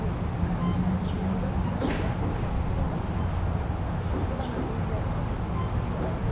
Ukrainian Boulevard, Cafe, Moskau, Russland - Cafe hahan
recording inm front of cafe
Moscow, Russia, 9 June 2014, 12:15